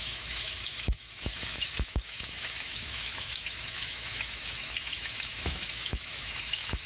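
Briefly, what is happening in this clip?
Sliced onions sizzling in hot olive oil in a skillet, a steady frying hiss. A few sharp knocks come through as rings are dropped into the pan.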